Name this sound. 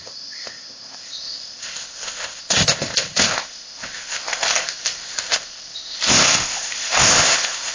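knocking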